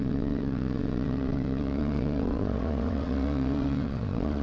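A 750 cc two-cylinder motorcycle engine accelerating, its pitch rising steadily for about four seconds. Near the end the revs fall away as a shift from first to second slips into neutral.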